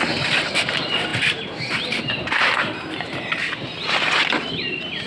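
A few short rustling, scraping noises as dragon fruit cactus stems are handled and trimmed, with small birds chirping in the background.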